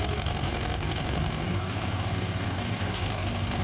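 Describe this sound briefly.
John Deere 2120 tractor's engine running steadily while the tractor back-drags loose dirt with its front-loader bucket.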